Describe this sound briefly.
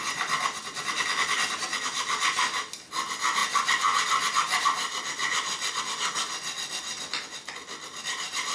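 Metal hand file rasping back and forth along the edge of a 4 mm aluminium plate in quick, steady strokes.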